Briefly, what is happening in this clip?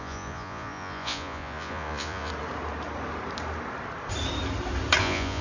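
A fire burning in a clay tandoor oven, a low steady rumble with a few sharp crackles.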